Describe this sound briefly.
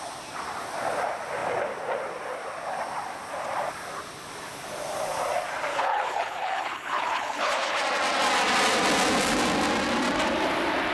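Fighter jet engines in a string of low flybys, a loud rushing jet noise that is cut abruptly several times between passes.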